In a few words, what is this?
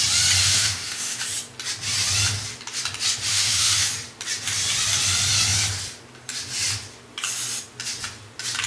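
RC car motor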